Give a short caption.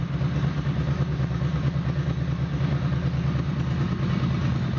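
Ducati S2R800's air-cooled 803 cc L-twin starting on the electric starter.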